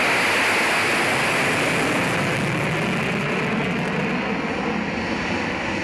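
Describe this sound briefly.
Tu-160 strategic bomber's four jet engines as the aircraft climbs away overhead, the pitch sliding down as it passes. After a cut there is the steady roar of jet engines and airflow heard from inside the cockpit in flight.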